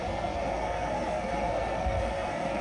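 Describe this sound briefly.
Tomshoo multifuel stove's pressurized burner burning 95% alcohol fed from a hand-pumped fuel bottle, with a steady even roar of the flame.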